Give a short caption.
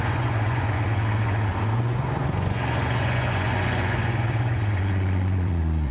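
Volkswagen Passat's 3.6 VR6 engine through a custom exhaust, driving.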